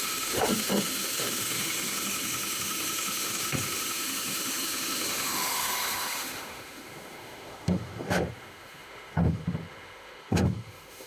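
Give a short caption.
2015 VW Beetle's engine running at idle under the raised bonnet.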